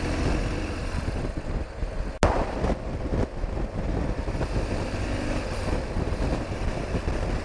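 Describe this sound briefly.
BMW R1200GS boxer-twin engine running steadily at riding speed, with wind and road noise rushing over the microphone.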